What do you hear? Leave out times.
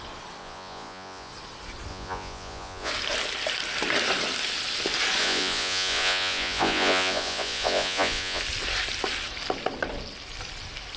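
Lamb pieces sizzling as they fry in a hot pot.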